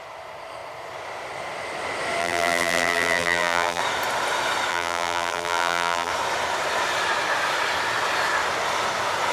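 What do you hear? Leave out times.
Class 193 Siemens Vectron electric locomotive approaching.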